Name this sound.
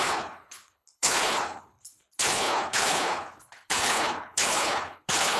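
pistol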